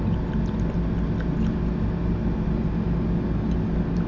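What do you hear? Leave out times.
Steady low hum in the room.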